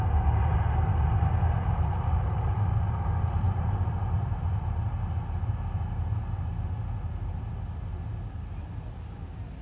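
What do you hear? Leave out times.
Mirage volcano show erupting.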